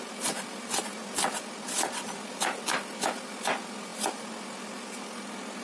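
Chef's knife chopping a peeled onion on a wooden cutting board: about ten sharp, irregular knocks of the blade striking the board over a few seconds.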